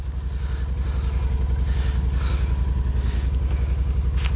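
Off-road vehicle engine idling steadily with an even low pulse. Two light clicks come near the end.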